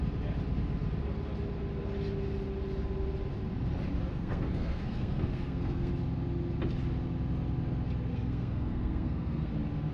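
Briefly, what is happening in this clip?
Engine of a VDL Pulsar double-decker bus heard from inside the upper deck, with an exhaust leak from a blown exhaust.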